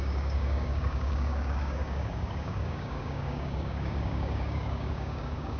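Steady low mechanical drone, a deep engine-like hum that eases slightly about two seconds in.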